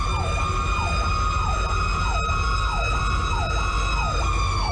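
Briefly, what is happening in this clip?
Fire engine sirens on an emergency run.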